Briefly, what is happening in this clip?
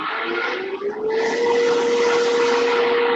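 Wood lathe motor spinning up.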